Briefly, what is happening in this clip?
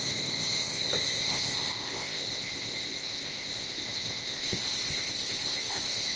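Steady, high-pitched chorus of insects, an even drone that holds without a break.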